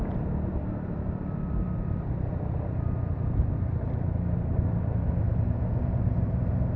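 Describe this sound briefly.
Honda Forza 300 scooter's single-cylinder engine running at a steady cruise, mixed with wind and road noise.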